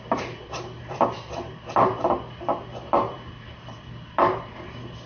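Plastic fidget spinner handled and knocked against a wooden tabletop: a string of irregular light clicks and taps, the loudest about two, three and four and a half seconds in.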